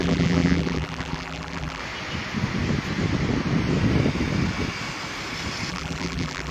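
Wind buffeting an outdoor microphone: an uneven low rumble that swells and fades in gusts, over a faint steady hiss.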